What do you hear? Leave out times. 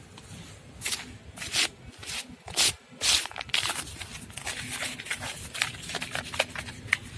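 A hand scraping and digging through loose damp soil, with a plastic toy train dragged through the dirt.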